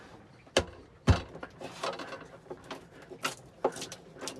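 Knocks and clicks of hand wiring work with a screwdriver on an RCD's terminals: two sharp knocks about a second in, then a run of lighter clicks.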